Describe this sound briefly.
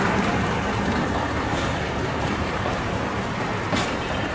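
Train rolling along the track, its wheels clicking over the rail joints now and then, the sound slowly fading as the train moves away.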